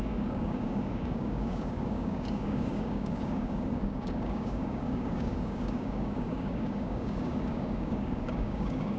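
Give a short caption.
Steady road and engine noise of a car driving at road speed, heard from inside the cabin, heaviest in the low range and unbroken throughout.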